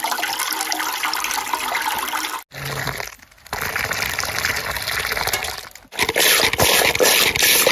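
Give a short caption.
Melon juice being poured into a 20-litre can, liquid splashing and gurgling as the can fills. Several short takes are cut together.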